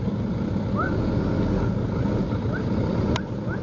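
Diesel engine of a small truck loaded with palm fruit, running low as it creeps over a rutted mud road. Short rising chirps repeat in the background, and there is one sharp click a little after three seconds in.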